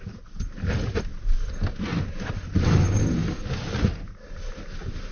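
Rustling and scattered knocks and bumps of a person handling clothes and gear in the cramped bed of a truck camper, with a longer stretch of rustling about two and a half seconds in.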